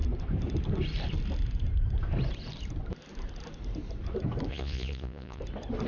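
Wind rumbling on the microphone and water noise on a small open boat, heaviest in the first half. Light mechanical clicking comes from a spinning reel as a hooked fish, an Australian salmon, is played on the rod.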